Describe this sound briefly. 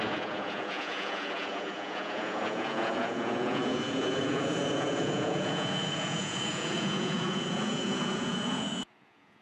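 F-22 Raptor's twin Pratt & Whitney F119 turbofan engines passing low overhead.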